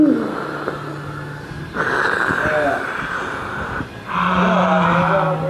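A man making drawn-out wordless vocal sounds: a falling glide at the start, then long held stretches about one and a half seconds in and again near the end.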